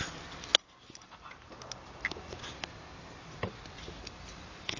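Handheld camera handling noise: rustling for about a second that ends in a sharp click, then faint scattered ticks and taps while the camera is held still.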